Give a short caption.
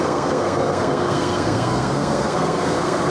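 A vehicle or machine engine running under a steady noisy din.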